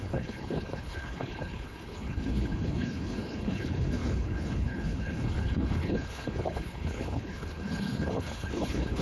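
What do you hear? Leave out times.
Train rolling past close by: a continuous heavy rumble from the cars, with irregular sharp clanks and clicks from the wheels passing over the rails.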